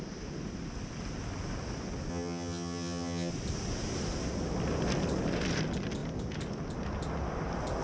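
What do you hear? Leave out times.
Surf breaking and washing up a cobble beach, with wind buffeting the microphone.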